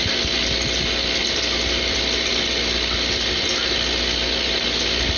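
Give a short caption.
Aquarium air bubbler: a steady stream of bubbles rising and breaking at the water surface, with a low steady hum underneath and a few faint clicks.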